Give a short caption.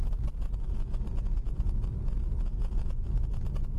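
Steady road and engine rumble of a moving car, heard from inside the cabin.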